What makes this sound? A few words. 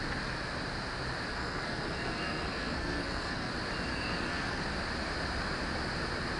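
noise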